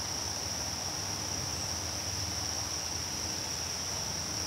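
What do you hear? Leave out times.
Steady, high-pitched trilling chorus of insects in a summer meadow. It is continuous and unbroken.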